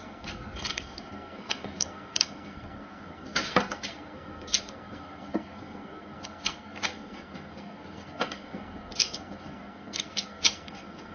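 Scattered sharp clicks and taps of a hair clipper and a metal replacement blade being handled and fitted together, the blade knocking against the clipper's plastic body and blade guide. A faint steady hum sits underneath.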